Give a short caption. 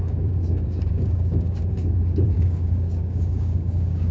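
Interior running noise of a JR 383 series limited express electric train car: a steady low hum under an even rumble.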